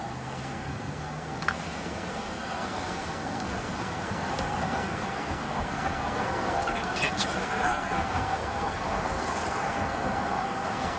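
Low-speed city traffic heard from a car following a Ferrari: steady engine and road noise, a little louder from about three seconds in, with no sharp revs.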